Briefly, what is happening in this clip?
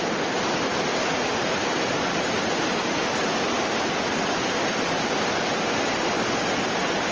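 River rapids rushing steadily over rocks, a loud continuous wash of whitewater.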